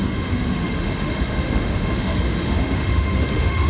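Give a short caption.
Hitachi Azuma high-speed train pulling out and accelerating past: a rumble of wheels and running gear under a steady whine that rises slowly in pitch as it gathers speed.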